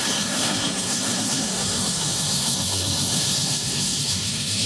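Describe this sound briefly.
Rupp snowmobile's two-stroke engine idling steadily on its first run in nearly 50 years.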